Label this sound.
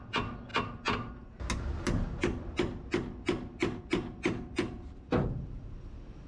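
hammer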